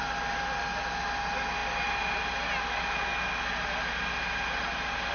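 Fire engine's pump running steadily under load with a steady whine, feeding a fire hose jet, with the rush of the water stream underneath.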